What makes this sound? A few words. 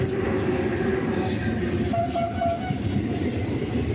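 passenger train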